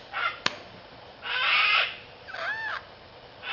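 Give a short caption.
A wombat hissing in harsh, breathy bursts.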